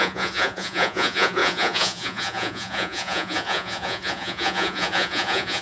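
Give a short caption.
Graphite pencil shading on drawing paper.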